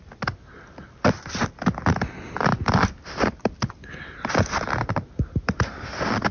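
Irregular short scrapes, crackles and clicks, scattered unevenly and varying in loudness.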